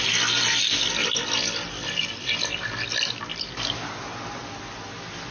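Water poured from a plastic jug into an aluminium pot of masala, splashing into the liquid. It grows fainter and ends in a few last drips about three and a half seconds in.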